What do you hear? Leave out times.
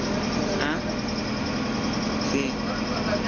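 Diesel engine of an airport apron shuttle bus running steadily as the bus drives across the ramp, with passengers' voices talking over it.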